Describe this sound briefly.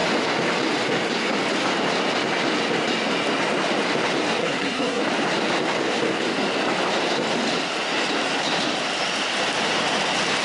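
An R160B subway train pulling out of the station and running away down the track.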